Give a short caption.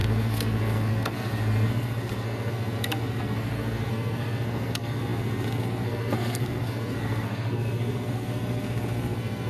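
Motor vehicle engine running steadily, a constant low hum with a few short ticks.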